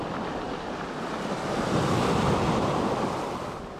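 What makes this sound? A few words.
waves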